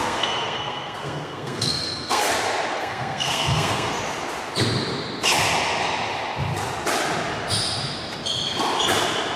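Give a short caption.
A squash rally.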